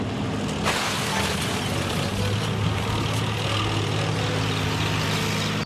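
Main battle tank driving fast: a steady low engine drone with rough track and running noise that grows louder about half a second in, cutting off suddenly near the end.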